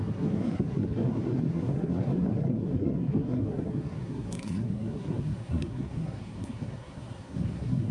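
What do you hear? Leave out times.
Wind buffeting the microphone: a dense low rumble that rises and falls unevenly.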